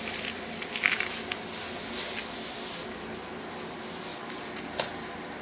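Steady low machine hum, with a few short knocks and rustles: a cluster about a second in and one sharp knock near five seconds.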